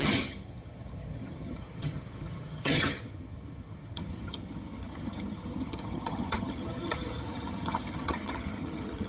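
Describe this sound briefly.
Plastic tabs of a stock grille being pried with a flathead screwdriver.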